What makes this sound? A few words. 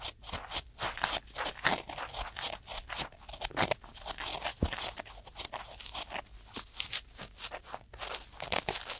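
cotton swab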